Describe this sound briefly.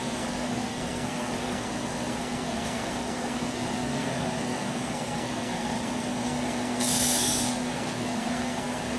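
Moore 500 Series CPWZ CNC jig grinder running under power with a steady hum.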